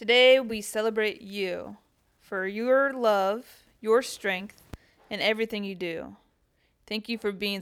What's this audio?
Speech > Solo speech
Sweet Mother's Day Greeting – Warm and Heartfelt
A warm and heartfelt Mother's Day greeting, perfect for cards, videos, or personal messages. Friendly, loving, and full of positive energy. Script: "Happy Mother’s Day! Today, we celebrate you – for your love, your strength, and everything you do. Thank you for being simply amazing. Wishing you a beautiful, joy-filled day!"
FamilyLove, Gratitude, HappyMothersDay, LoveYouMom, MothersDay, VoiceOver